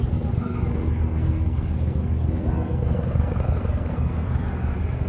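Helicopter flying close, its rotor beating in a steady, fast, low chop over the hum of the engine.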